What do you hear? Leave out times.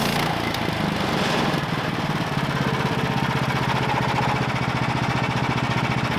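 Woodland Mills HM130 portable bandsaw mill running, its gasoline engine under steady load as the band blade cuts through an oak log.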